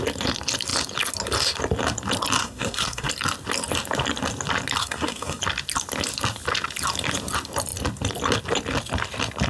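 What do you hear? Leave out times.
Close-miked chewing of raw damselfish sashimi, a crisp, crackling crunch that goes on without a break as the fish's tough bones are bitten through.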